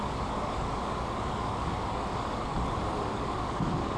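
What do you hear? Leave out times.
Steady, even machine noise with no distinct knocks or changes.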